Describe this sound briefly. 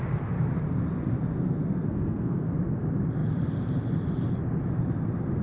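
Steady drone of an airliner's engines and airflow heard inside the passenger cabin.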